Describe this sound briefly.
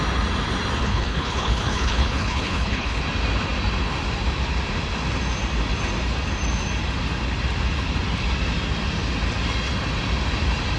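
Long freight train of covered hopper cars rolling past: a steady rumble of wheels on the rails.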